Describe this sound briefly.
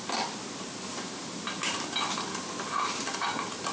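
Small metal parts being handled by hand as a gasket and oil return fitting go onto a turbocharger's oil drain flange.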